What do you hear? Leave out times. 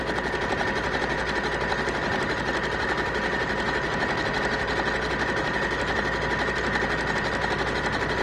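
Sewing machine running a wide zigzag stitch along a raw fabric edge to stop it fraying.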